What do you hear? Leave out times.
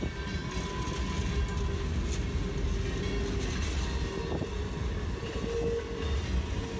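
Freight cars rolling past close by: a steady rumble of steel wheels on rail.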